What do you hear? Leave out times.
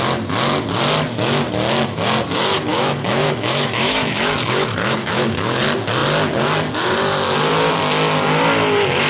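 Supercharged V8 in a Suzuki Mighty Boy doing a burnout.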